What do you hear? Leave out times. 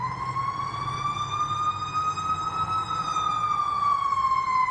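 Fire engine's siren wailing in slow rising and falling sweeps.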